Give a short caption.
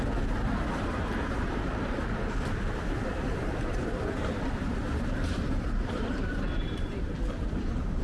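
City street ambience: steady road traffic from passing cars, with passersby talking.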